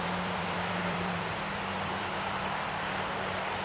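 A steady low engine hum over a noisy outdoor background. Its pitch steps up slightly about one and a half seconds in.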